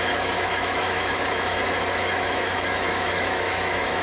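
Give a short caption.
KitchenAid Ultra Power stand mixer running steadily, its flat beater mixing sticky bread dough in a steel bowl, with a constant motor whine.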